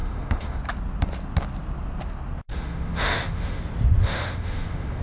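A basketball bouncing on an asphalt driveway: a few sharp, separate bounces in the first half. In the second half come three breathy hisses close to the microphone.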